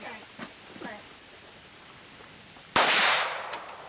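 A single gunshot about two and a half seconds in, sudden and loud, dying away over most of a second.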